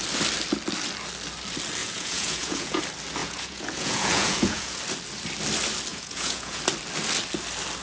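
Thin clear plastic bag crinkling and rustling as it is pulled and slid off a large plastic box, with a sharp thump near the end.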